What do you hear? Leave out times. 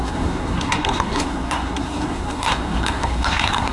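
Irregular small clicks and rustles of fingers working tangled hair out of the wheels of a plastic remote-control toy car.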